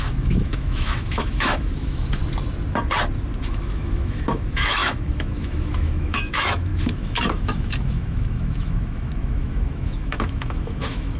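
Steel trowel scraping across wet concrete packed in a steel block mould, in irregular strokes with sharp metallic clicks and taps of the blade, one longer scrape about four and a half seconds in.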